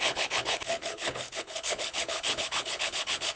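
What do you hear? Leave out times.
Sandpaper on a hand-held wooden block rubbed rapidly back and forth over dried filler on a metal post box, a steady fast scratching.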